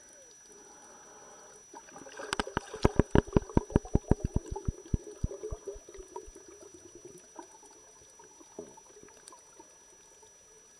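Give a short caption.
Water heard through a submerged camera.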